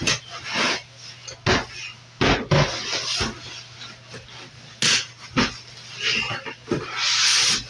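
Bedding rustling, with a series of bumps and knocks, as someone moves around on a bed right next to the phone; a steady low hum runs underneath.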